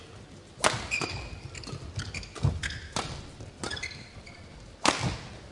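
Badminton rally: sharp racket strikes on the shuttlecock, about seven spread through a few seconds, with short squeaks of court shoes between them.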